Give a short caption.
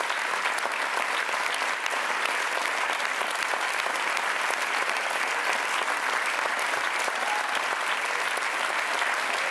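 Large theatre audience applauding, a dense clapping kept up steadily without let-up, with a few voices calling out over it.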